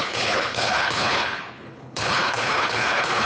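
Hammer striking a metal seal-installer driver to seat a front main seal into a stamped-steel timing chain cover. There are two runs of quick blows, about three a second, with a short pause about one and a half seconds in, and each blow rings.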